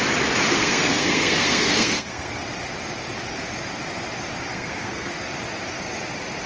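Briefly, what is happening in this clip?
Steady rush of falling water from a waterfall in a rocky gorge, a continuous noisy roar. It gets louder in two steps.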